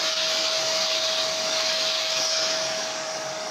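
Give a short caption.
Vacuum cleaner running steadily, its motor tone constant while the hiss of air through the hose repeatedly drops and returns.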